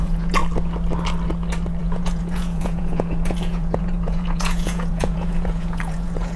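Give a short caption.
A person chewing and eating with a spoon and chopsticks, with many small clicks of mouth and utensils, over a steady low hum.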